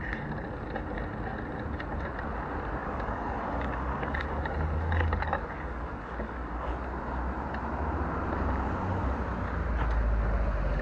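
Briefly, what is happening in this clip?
Riding noise of a bicycle on city streets, picked up by an action camera on the handlebars with no protective housing. Wind buffets the bare microphone in low gusts over a steady rolling rumble.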